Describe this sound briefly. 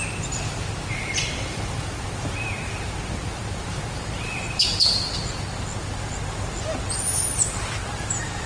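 Forest ambience: short bird chirps and whistles come and go over a steady low hum.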